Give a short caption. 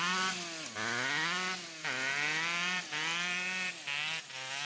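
Homemade go-kart's Suzuki PV 74cc two-stroke engine revving up and down as the kart drives.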